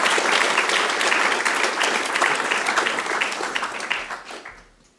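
Audience applauding, the clapping thinning out and dying away about four to five seconds in.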